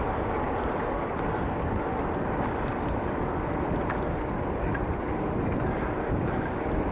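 Steady rush of wind on the microphone mixed with tyre and road noise while riding a bicycle at speed through city streets.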